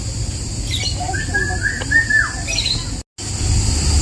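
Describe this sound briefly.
Birds chirping and calling in an aviary: scattered short chirps and a few falling calls over a steady hiss.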